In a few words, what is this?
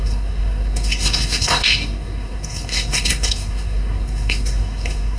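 hands lathering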